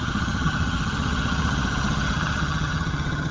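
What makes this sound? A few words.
skidder engine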